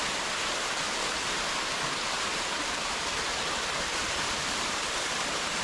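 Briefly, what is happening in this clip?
Steady rushing of the high, fast-flowing Iguazu River running through rapids.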